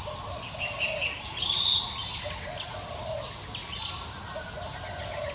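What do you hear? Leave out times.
Outdoor ambience of birds calling.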